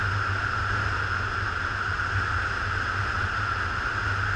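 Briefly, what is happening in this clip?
Motorcycle cruising at a steady speed: a constant engine drone and the rush of wind over the mounted camera, with no change in pitch or level.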